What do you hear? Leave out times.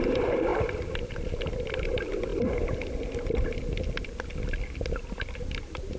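Underwater ambience picked up by a submerged camera: a muffled low rumble of moving sea water with many scattered sharp crackling clicks.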